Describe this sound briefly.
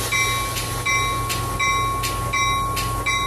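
Shoreline East push-pull commuter train rolling slowly into the station over a low, steady rumble, with a bell ringing in an even beat throughout.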